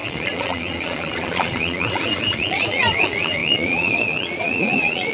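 Car alarm sounding: a fast run of rising chirps, about five a second, that switches about three and a half seconds in to a slower up-and-down warble.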